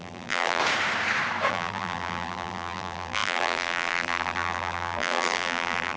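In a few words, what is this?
pistol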